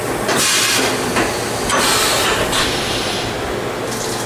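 A short burst of hissing air from the CNC vertical mill about half a second in, followed a second or so later by several sharp clicks and clacks.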